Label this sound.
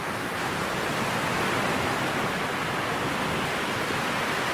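boat water rush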